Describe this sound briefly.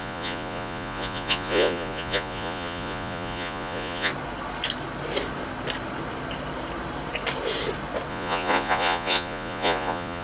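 Metal spoon scraping and tapping on a wooden serving board as rice and ground pork are scooped up, with chewing in between. The clicks come irregularly, in short clusters.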